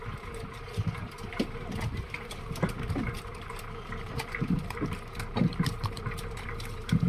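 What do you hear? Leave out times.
Fishing boat's inboard engine running steadily, with scattered clicks and knocks over it.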